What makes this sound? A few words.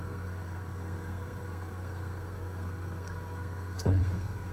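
electrical hum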